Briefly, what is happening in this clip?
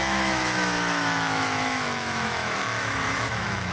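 Competition pulling tractor's engine, loud throughout.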